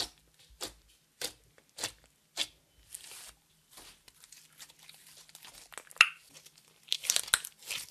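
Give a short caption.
Metallic green slime, clear slime with makeup and glitter mixed in, being kneaded, pressed and squeezed by hand. It gives rapid clicks and crackles in irregular bursts.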